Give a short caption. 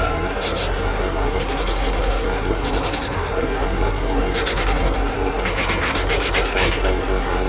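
A marker pen rubbing back and forth across paper, colouring in short bursts of strokes.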